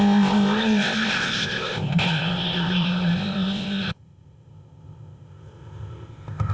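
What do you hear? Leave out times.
Rally car engine revving hard as the car passes on a gravel road, its pitch dipping and climbing with throttle lifts and gear changes, with a rush of spraying gravel and tyre noise as it goes by closest.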